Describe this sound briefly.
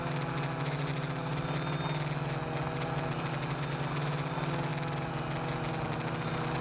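Quadcopter's electric motors and propellers buzzing steadily in flight, heard close up from a camera mounted on the frame. The pitch wavers slightly as the motor speeds shift.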